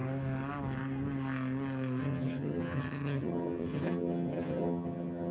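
Trophy truck engine running hard at high revs in a steady drone, its pitch dropping in steps about two and a half and three and a half seconds in.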